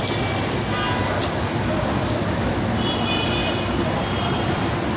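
Steady street traffic noise: a continuous wash of cars and other road vehicles running on the road beside the tram tracks.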